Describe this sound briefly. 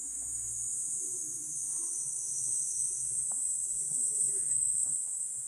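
A chorus of summer cicadas in the garden trees: a steady, high-pitched drone.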